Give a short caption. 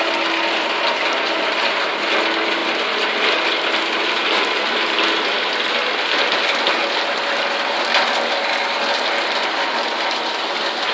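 Heavy rain pouring down on a flooded yard.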